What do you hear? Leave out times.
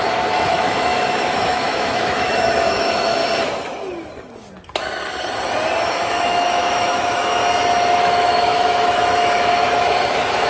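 Roanow cordless stick vacuum running, a steady high whine over rushing air.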